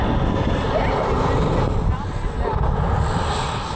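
Boeing turbine engine of a jet-powered portable toilet running, heard at a distance as a steady low rumble that swells and fades a little.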